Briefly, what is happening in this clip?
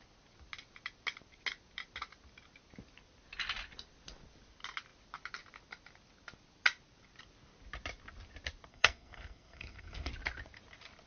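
Plastic parts of a Power Rangers Megazord toy clicking and clacking as it is handled and transformed quickly, with many irregular sharp clicks and short spells of rustling.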